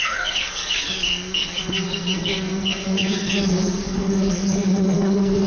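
Small birds chirping in many short calls that rise and fall, over a steady low buzz of wasps flying around their paper nest, which sets in about half a second in.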